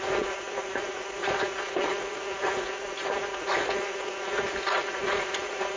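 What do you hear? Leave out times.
Footsteps on a trail of dry fallen leaves and stones, crunching irregularly, over a steady buzzing hum that holds one pitch throughout.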